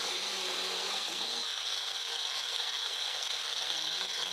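Personal blender motor running at full speed, blending milk, ice cream and chocolate into a milkshake: a loud, steady whir that is switched on just before and runs without a break.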